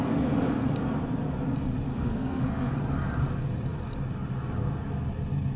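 A steady low background rumble with no speech.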